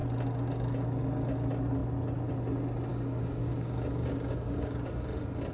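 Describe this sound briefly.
Benchtop drill press motor running steadily while the bit drills a quill-pen hole into a turned cedar block.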